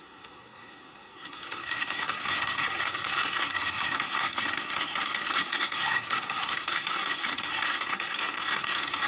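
RETROL SE-03 live-steam model mill engine running fast, a rapid, even clatter of exhaust beats and moving parts that starts about one and a half seconds in, after a faint hiss.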